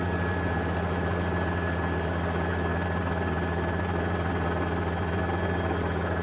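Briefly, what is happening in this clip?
Steady low drone of a news helicopter's rotor and engine, heard inside the cabin through the reporter's open microphone, with faint steady high whines above it.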